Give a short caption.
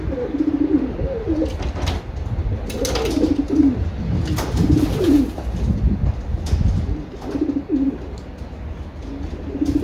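Racing pigeons cooing again and again, several birds overlapping, with scattered sharp clicks.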